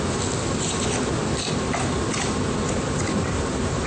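Soft slime being squeezed and kneaded by hand, giving scattered small sticky clicks and pops over a faint steady hiss.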